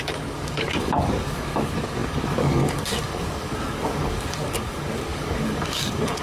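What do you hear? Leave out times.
Light clicks and knocks of a car's A-pillar trim strip being pressed against the pillar and fitted with a screwdriver.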